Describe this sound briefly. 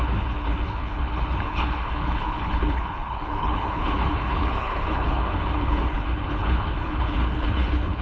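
Motorcycle riding at a steady speed, heard as a heavy low rumble of wind on the microphone, with engine and road noise underneath holding a steady pitch.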